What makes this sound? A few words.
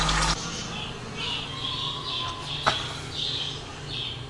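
water tap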